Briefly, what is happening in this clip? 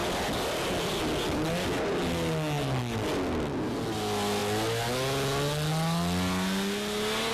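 A Ford Mustang GT's V8 and a Nissan Sentra revving hard side by side, their flame-tuned exhausts popping and crackling loudly.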